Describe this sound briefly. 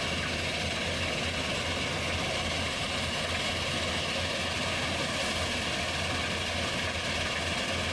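Heavy diesel machinery running with a steady, unbroken drone and hiss that holds the same pitch and level throughout.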